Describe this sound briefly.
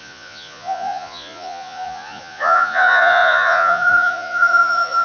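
A rooster crowing.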